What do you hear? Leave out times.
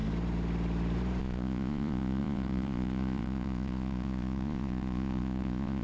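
Small diesel engine of a Chinese mini excavator running steadily.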